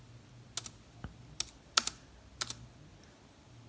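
About five sharp clicks of laptop keys spread over a couple of seconds, pressed to advance the PowerPoint slides.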